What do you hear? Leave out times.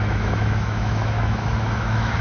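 Heavy diesel engines of earthmoving machines running under load with a steady low drone that shifts in pitch a couple of times.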